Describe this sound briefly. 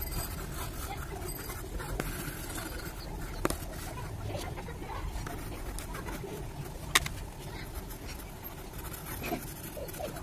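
Pencil drawing on paper clipped to a clipboard: faint scratching over a low steady hum, with a few sharp clicks.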